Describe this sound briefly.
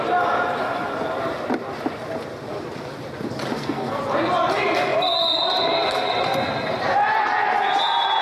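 Indistinct voices of players and coaches echoing in a large indoor sports hall, with scattered ball and footstep thuds.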